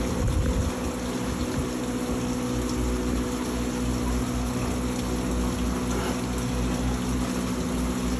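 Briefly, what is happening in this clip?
A steady low machine hum throughout.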